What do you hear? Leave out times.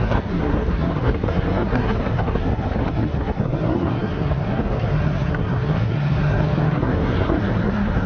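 Can-Am Maverick side-by-side engine running under way, its pitch rising and falling with the throttle, over steady wind noise on the microphone.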